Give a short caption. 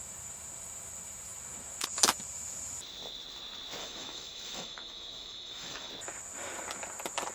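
Steady high-pitched chorus of crickets in a grass field.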